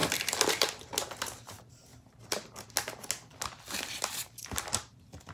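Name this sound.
packaging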